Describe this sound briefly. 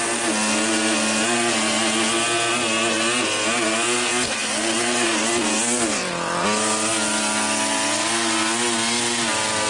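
Small petrol engine of lawn-care equipment running steadily at working speed. Its pitch wavers.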